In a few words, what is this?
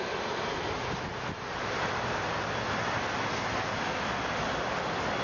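steam train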